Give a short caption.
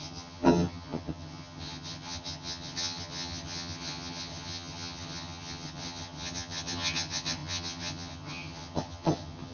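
Fine 1200-grit wet-and-dry paper rubbed by hand over the undercoated diecast cab of a model lorry, in quick back-and-forth strokes that come in bursts: flatting the undercoat before spraying.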